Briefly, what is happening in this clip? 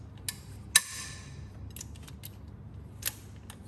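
Hand ratchet and socket wrench on the E12 Torx cylinder head bolts of a 1.8 F18D4 engine, cracked loose one by one: short runs of ratchet clicks and sharp metal clicks and clinks, with pauses between bolts.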